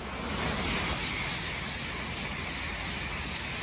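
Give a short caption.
Tokaido Shinkansen bullet train passing through the station at speed on the non-stop main track.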